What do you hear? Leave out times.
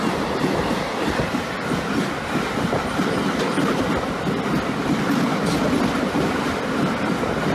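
Freight train passing at speed, a long rake of empty car-carrier wagons with a steady rumble and wheels clattering over the rail joints.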